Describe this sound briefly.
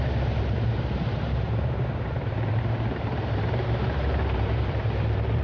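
Engine of an amphibious armored vehicle running steadily with a loud low drone as the vehicle climbs out of the river onto the bank.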